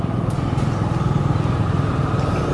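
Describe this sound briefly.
A motor vehicle going past on the road.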